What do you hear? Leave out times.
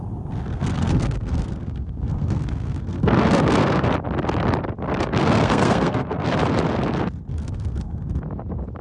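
Strong wind buffeting the microphone, loud and uneven, coming in gusts with short lulls between them.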